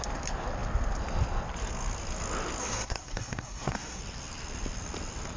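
Giant Stance 1 mountain bike rolling along: low wind rumble on the microphone and tyre noise. A few light ticks come near the start, then sharp knocks and rattles about two and a half to three and a half seconds in as the bike goes from pavement onto a bumpy dirt trail.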